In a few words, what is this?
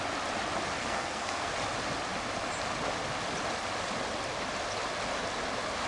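river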